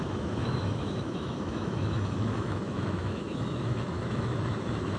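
Backpacking gas stove screwed onto a blended-fuel canister, burning under a pot: a steady hiss of burning gas.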